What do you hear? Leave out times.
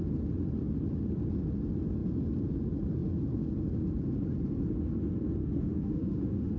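Steady low rumble of a vehicle in motion, holding an even level throughout.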